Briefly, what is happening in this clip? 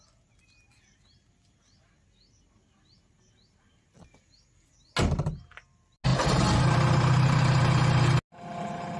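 Birds chirping with scattered knocks and clunks of someone climbing into a backhoe cab.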